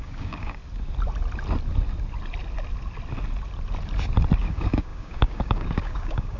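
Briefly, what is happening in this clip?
Sea water lapping and sloshing close to the microphone.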